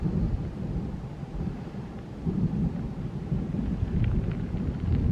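Wind buffeting the microphone: an uneven low rumble that swells and drops in gusts.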